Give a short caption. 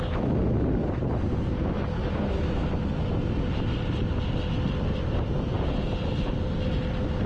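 Honda CG 125's single-cylinder four-stroke engine running steadily under way, with wind noise on the microphone.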